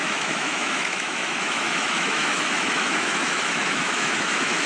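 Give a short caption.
Muddy water rushing and churning as the bank of a cypress swamp collapses into a sinkhole, a steady loud wash of noise.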